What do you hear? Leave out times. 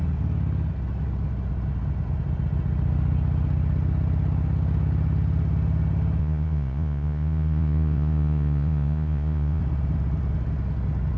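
Harley-Davidson Sportster's V-twin engine running under way.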